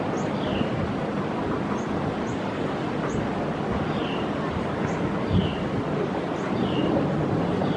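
A bird repeating a short, falling chirp every second or so, with fainter, higher chirps between, over a steady rush of wind.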